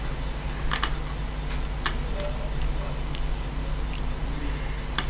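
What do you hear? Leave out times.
Computer mouse clicking.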